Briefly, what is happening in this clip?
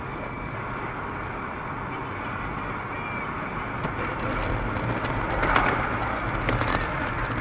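Steady road noise of a moving vehicle, slowly getting louder.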